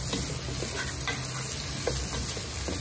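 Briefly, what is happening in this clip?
Diced yellow potatoes frying in oil with onion, garlic and ground achiote, stirred with a plastic spoon. The steady sizzle is broken by a few sharp knocks and scrapes of the spoon against the pot.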